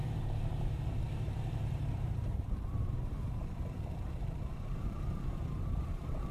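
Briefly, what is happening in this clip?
Motorcycle engine running while riding, with low wind rumble on the handlebar-mounted microphone. In the latter part a whine rises and falls as the engine speed changes.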